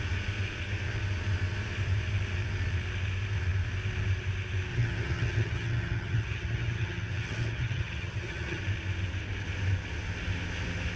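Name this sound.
snowmobile engine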